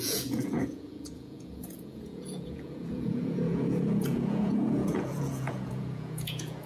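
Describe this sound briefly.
Close-up chewing and squishy mouth sounds of someone eating small black berries, with a few sharp clicks and taps.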